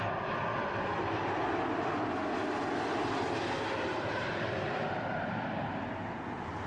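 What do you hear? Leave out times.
Jet engines of an Airbus A330 airliner on final approach with gear down, passing low overhead.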